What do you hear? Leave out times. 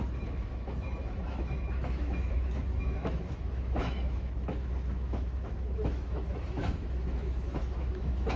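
Passenger train running along the track.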